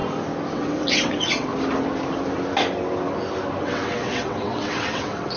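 Mason's trowel working wet cement mortar on a pond wall: a few short scrapes and one sharp tap about two and a half seconds in, over a steady low hum.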